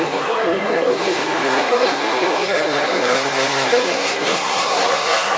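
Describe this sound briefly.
NASCAR stock car's V8 engine revving hard through a burnout, with the tyres spinning on the pavement. The engine pitch swells and drops again and again.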